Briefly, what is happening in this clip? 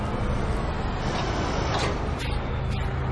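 A large motor vehicle running steadily: a low engine hum over road noise.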